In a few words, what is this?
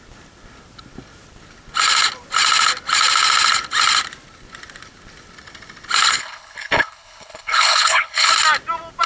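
airsoft gun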